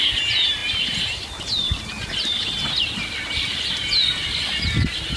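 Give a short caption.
Small birds chirping steadily, many short high calls that sweep downward, with a few faint dull thuds of the horse's hooves on the sand.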